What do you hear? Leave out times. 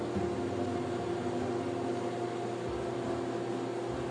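Steady mechanical hum of a room appliance, a constant drone with a few held tones over a light hiss.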